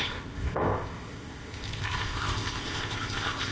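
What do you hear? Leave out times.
Two clinks of a metal spoon against the tea jar and infuser.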